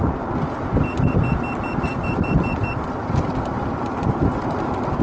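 A dash-mounted GPS speedometer gives its speed alert, a rapid run of about ten short high beeps lasting about two seconds, as the golf cart reaches its 15 mph alert setting. Under it runs the wind and road noise of the moving cart, with a knock from a bump just after the beeps begin.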